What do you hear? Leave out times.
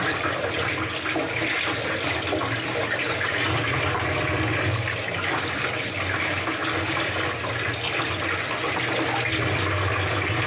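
Tap water running steadily into a sink and splashing over hands rinsing and rubbing fish under the stream.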